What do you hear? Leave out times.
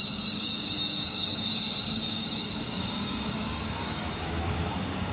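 Electric multiple-unit train moving along the platform.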